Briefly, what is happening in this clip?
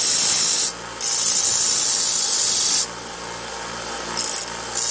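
The stamped-steel frame of a Marx 7-inch freight car being abraded down flat where its side skirts were cut off: a steady, hissing metal rasp.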